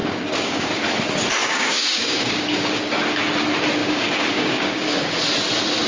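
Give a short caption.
An automatic tray-sealing machine running, with a steady hiss and hum.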